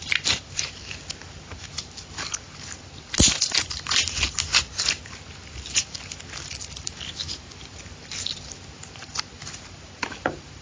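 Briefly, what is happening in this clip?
Clear pink glitter slime squeezed and kneaded by hand, making dense wet crackling and popping squishes, with scattered clicks of its plastic container.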